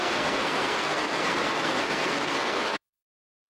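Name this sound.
waterfall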